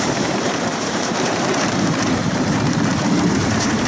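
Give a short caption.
Wooden roller coaster train, a CCI woodie, running at speed over its wooden track, heard from the front car: a loud, steady rattling rumble with no let-up.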